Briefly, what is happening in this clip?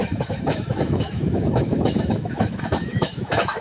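Passenger train running, heard from on board: a steady rumble with the wheels clattering irregularly over rail joints.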